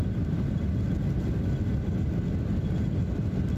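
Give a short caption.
Cabin noise of a Boeing 737-800 at takeoff and climb-out, heard at a window seat over the wing: a loud, steady, deep rumble of its CFM56-7B engines at takeoff thrust with rushing airflow, and a faint high whine.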